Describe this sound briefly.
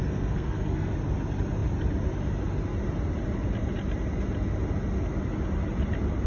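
Tour motor coach heard from inside the cabin: a steady engine and road rumble with a low drone.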